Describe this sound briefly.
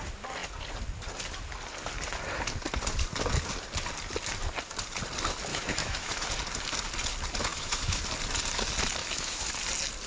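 Mountain bike riding down a wet, muddy, rocky trail: a steady rush of tyres through mud and over stones, with many small clicks and knocks as the bike rattles over the rocks.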